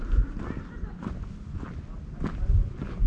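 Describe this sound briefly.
Footsteps of a person walking along an asphalt road at a steady pace, each step a short scuff or click.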